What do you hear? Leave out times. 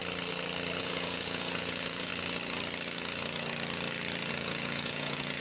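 Lawn-stock garden pulling tractor's small engine idling steadily with a fast, even low putter, the tractor hitched and waiting to start its pull.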